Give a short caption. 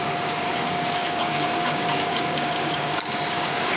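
Plastic twine winding machine running steadily, a constant high whine over a fine rapid clatter.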